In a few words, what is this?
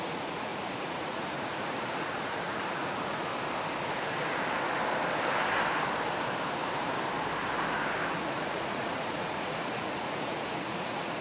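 river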